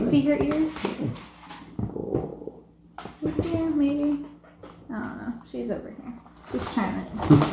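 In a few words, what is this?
packaging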